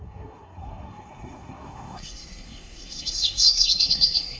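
Bird chirping. It cuts in suddenly about two seconds in, and goes from a few quick high, falling notes into a rapid run of repeated high notes.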